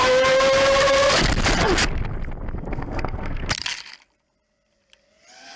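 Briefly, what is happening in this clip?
Vortex 250 Pro racing quadcopter's four brushless motors and propellers whining at high throttle, with wind rush, the pitch dipping and rising.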